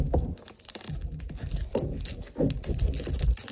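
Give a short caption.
Fingernails picking and peeling at the plastic wrap around a plastic toy capsule: irregular crinkling, scratching and clicking of nails on plastic as the wrap is worked loose.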